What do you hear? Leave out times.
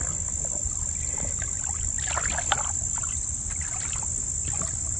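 Steady high-pitched insect chorus of summer crickets or similar insects.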